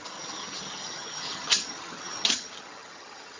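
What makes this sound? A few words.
impact driver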